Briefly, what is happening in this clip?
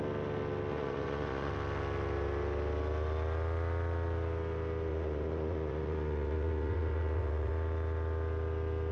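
Paramotor's two-stroke engine and propeller running steadily in flight, its droning note slowly rising and falling as the power changes.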